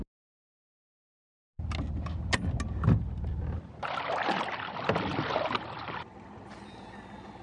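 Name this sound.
boat motor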